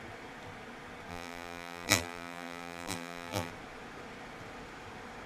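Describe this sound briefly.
A few sharp clicks from a folding knife and its small parts being handled during reassembly.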